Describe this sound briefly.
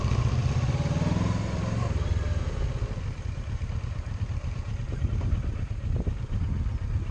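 Kawasaki Versys 650's parallel-twin engine running under changing throttle while riding a dirt trail, the revs rising and falling several times, over a steady noise of the ride.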